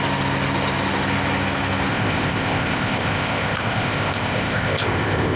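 Steady motor hum of a room fan running, with a few light clicks of eating over it, the sharpest about three and a half seconds in.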